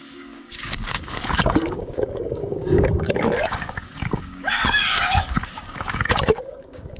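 People jumping into a swimming pool, heard through a camera at and under the water: a loud splash about half a second in, then churning, gurgling water and bubbles with repeated splashes.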